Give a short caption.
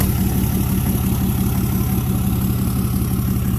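A 6.7-litre Cummins turbodiesel in a chipped and emissions-deleted Ram 2500, idling steadily.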